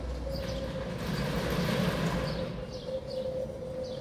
Soundscapes > Urban
Tarragona 14 May 2024 pigeons birds cars
Birds cooing, tweeting in more quiet outdoor ambience. Vehicles are heard in distance and sometimes closer. Recording device: Samsung smartphone.